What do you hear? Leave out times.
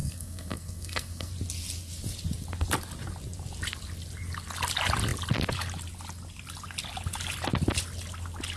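Hands digging and scooping in wet mud and shallow water: squelching, dripping and small splashes.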